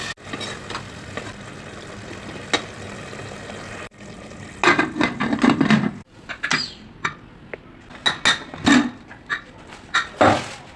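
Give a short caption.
Aluminium pressure cooker and its lid being handled, with a spoon scraping and knocking against the metal pot.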